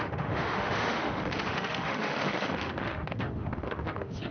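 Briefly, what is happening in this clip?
Blustery wind buffeting the phone's microphone.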